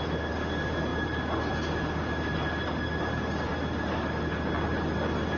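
Newman FT1600 feed table running: its overhead tensioning rolls and chain conveyors carry boards of lumber toward a planer matcher. The machinery makes a loud, steady noise with a low hum and a steady high whine, and a few light ticks.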